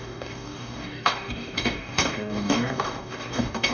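Handling noise from a Mossberg 500 shotgun fitted with a cable lock as it is packed into its cardboard box: a string of sharp metallic clinks and knocks, some briefly ringing, over a steady low hum.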